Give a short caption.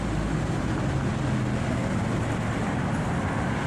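Steady engine and road noise of a moving road vehicle, with a low engine hum underneath.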